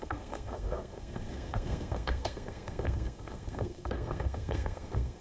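A screw being turned with a small hand wrench to fasten a chair armrest: irregular small metallic clicks and knocks over a low rumble of handling noise.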